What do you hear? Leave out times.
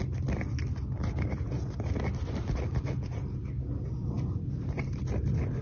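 ASMR hand sounds close to the microphone: fingers and palms rubbing, pressing and flicking, making a dense, irregular run of crisp little clicks and rustles over a steady low hum.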